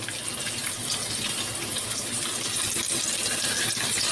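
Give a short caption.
Wonton-wrapped banana rolls sizzling in a shallow layer of oil in a frying pan, a steady hiss with small crackles and pops.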